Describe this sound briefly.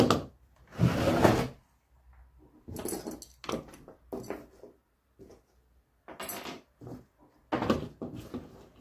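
Plastic recoil starter of a brush cutter handled on a wooden workbench.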